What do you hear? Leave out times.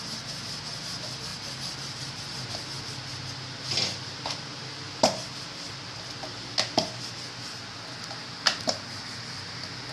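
Chapati roasting on an iron tawa over a stove burner.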